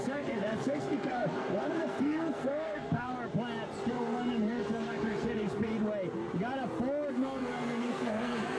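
Several IMCA Modified dirt-track race cars' V8 engines running hard around the oval, their pitch rising and falling over and over as the cars accelerate, lift for the corners and pass by.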